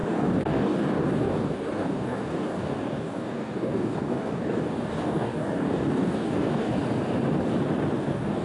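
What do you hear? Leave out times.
Wind blowing on the microphone over choppy water, a steady rushing noise with no clear engine tone.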